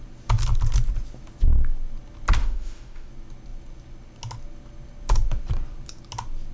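Typing on a computer keyboard: separate, irregularly spaced keystrokes, some landing with a dull thump.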